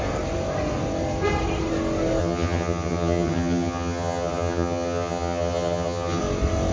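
Road traffic rumbling steadily, with several held tones sounding over it.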